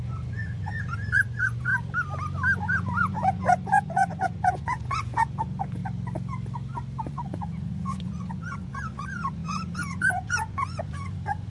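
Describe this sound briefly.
A litter of four-week-old puppies whining and squeaking.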